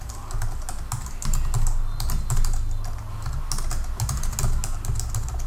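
Typing on a computer keyboard: a run of quick, irregular key clicks as a line of text is entered.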